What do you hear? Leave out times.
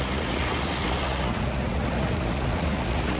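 Strong wind buffeting the microphone of a paraglider's action camera in flight: a loud, steady rumble.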